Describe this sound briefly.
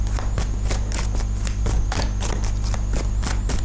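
A deck of oracle cards being shuffled by hand.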